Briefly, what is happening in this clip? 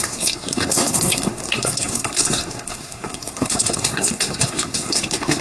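Water poured from a kettle splashing over a small trout held in the hand and running into a stainless steel sink as the fish is rinsed, with irregular splashes and drips.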